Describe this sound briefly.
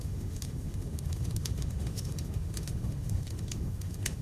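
Open wood fire crackling: scattered sharp pops over a steady low rumble.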